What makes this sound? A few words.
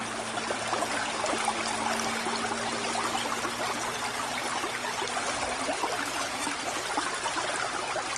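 airport ambience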